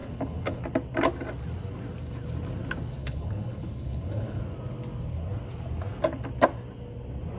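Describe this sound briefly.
Irregular clicks, taps and rattles of hands fitting a replacement control board into a Graco airless paint sprayer's control box and working its parts into place, coming in clusters over a steady low hum.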